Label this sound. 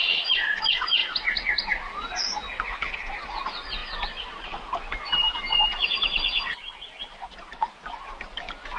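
birdsong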